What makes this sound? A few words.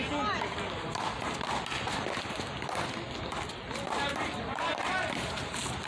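paddleball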